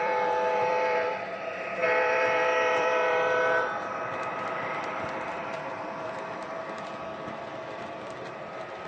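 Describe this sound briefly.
Model train horn from an MTH O-gauge GE Evolution Hybrid diesel locomotive's onboard sound system.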